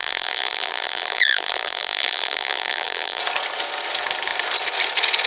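Metal spatula scraping and stirring a thick, sticky mash of arum flowers and dried fish in an aluminium pot: soft, irregular scrapes and squelches. A brief, louder scraping squeak comes about one and a half seconds in, and a sharp click near the end.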